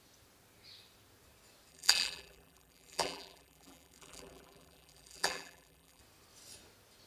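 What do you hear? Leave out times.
A kitchen knife slicing a fresh galangal root over a granite mortar, pieces dropping in: a handful of sharp, separate knocks and clicks, four of them loud, with fainter cutting sounds between.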